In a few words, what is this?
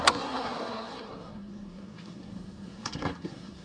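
aluminium foil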